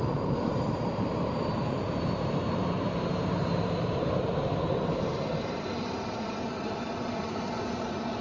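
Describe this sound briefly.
Boeing 737-800 jet engines (CFM56-7B) running as the airliner taxis.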